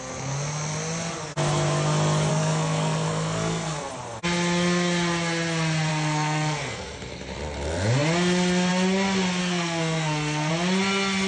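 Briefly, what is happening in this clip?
Two-stroke chainsaw running at high revs as it cuts into a wooden log.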